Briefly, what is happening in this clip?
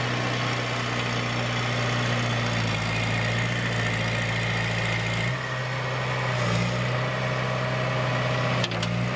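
The Case four-cylinder turbo diesel engine of a 2003 Case 580 Super M backhoe, running steadily under hydraulic load as the stabilizers and backhoe boom are worked. Its note shifts down and up several times.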